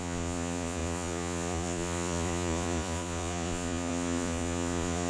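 Steady hum of plant-room machinery, with circulation pumps and a reverse-osmosis water treatment system running: a constant low drone over an even hiss.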